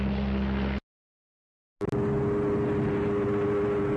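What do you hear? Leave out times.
Two ship's horn blasts from ocean liners.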